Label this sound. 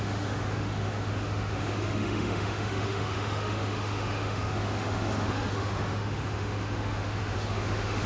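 ambient noise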